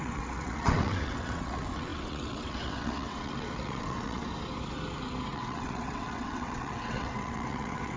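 Automated side-loading garbage truck running steadily at the curb, its engine and hydraulics working the bin arm, with one sharp bang about half a second in.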